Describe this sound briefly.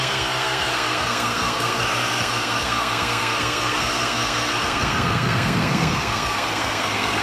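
Paramotor's two-stroke engine and propeller running steadily in flight, its pitch rising and falling slightly with the throttle.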